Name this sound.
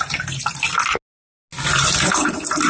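dripping whey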